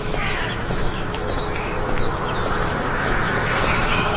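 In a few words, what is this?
footsteps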